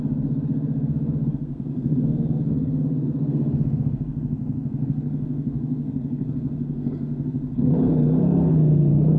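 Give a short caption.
Suzuki GSX-R motorcycle engine idling steadily while stopped.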